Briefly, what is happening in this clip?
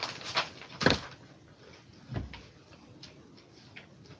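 Scattered knocks, clicks and rustling of someone handling things off camera, in irregular clusters with quiet gaps between.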